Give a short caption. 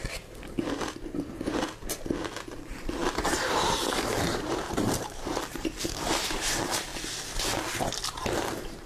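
Crushed ice dusted with matcha powder being bitten and chewed, a dense, continuous run of close-miked crunches.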